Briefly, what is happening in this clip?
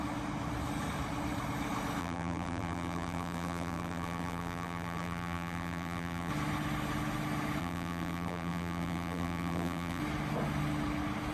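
Cat 349 hydraulic excavator's six-cylinder diesel engine running steadily as the boom and stick move.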